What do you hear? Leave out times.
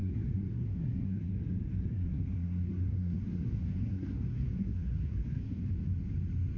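De Havilland Canada DHC-6 Twin Otter's twin turboprop engines and propellers droning loudly, heard inside the cabin during the landing and rollout on a gravel runway.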